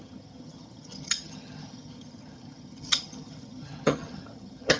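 Scissors snipping through fabric, four short sharp cuts at uneven intervals, trimming the seam allowances where strips of fabric are joined.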